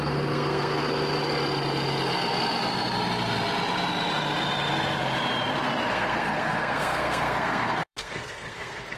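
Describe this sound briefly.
Vehicle engine running steadily, dubbed over toy vehicles, in several stretches broken by short silent cuts.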